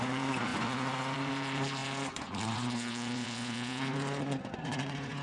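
Subaru Impreza WRC rally car's turbocharged flat-four engine held at high revs as the car drifts, the pitch steady in three long stretches broken by short dips about a second, two and a half and nearly five seconds in. A sharp crack sounds near the middle.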